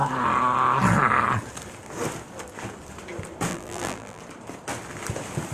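Plastic wrapping and a cardboard shipping box crinkling and rustling in scattered crackles as a wrapped item is pulled out. This follows a short, loud vocal sound in the first second and a half.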